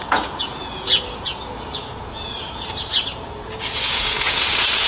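Bacon starting to sizzle on the hot steel top of a Blackstone griddle as the first strip is laid down about three-quarters of the way in, a hiss that grows louder. Before it, faint bird chirps.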